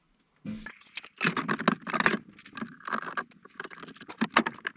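Steel breaker-panel cover being handled and fitted back onto the electrical panel: irregular metallic rattling, scraping and clicking that starts just under a second in.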